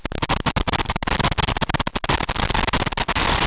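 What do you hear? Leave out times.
Wind roar and buffeting on the microphone of a camera mounted on a motorcycle at speed, with the motorcycle engine's whine faintly coming through a few times.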